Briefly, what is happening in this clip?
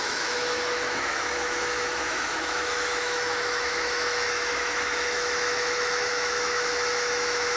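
Red Fantom canister vacuum cleaner running steadily: a constant rush of air with a steady motor whine.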